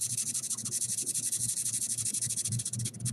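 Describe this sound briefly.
Yellow felt-tip marker shading a triangle on paper: one short stroke.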